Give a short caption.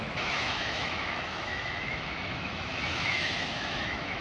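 Steady roar of a huge fire as derailed crude-oil tank cars burn, swelling louder now and then. A faint wavering high tone runs through it.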